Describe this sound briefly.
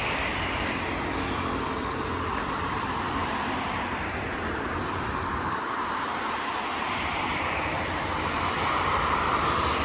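Outdoor urban ambience: a steady rushing noise, like distant traffic or an aircraft passing overhead, that swells and eases slowly.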